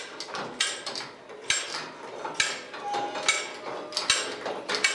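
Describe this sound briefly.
Hand-operated 1880s level-crossing barrier being cranked up.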